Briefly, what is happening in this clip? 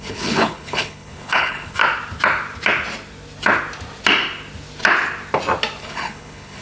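Kitchen knife chopping cucumber on a wooden cutting board.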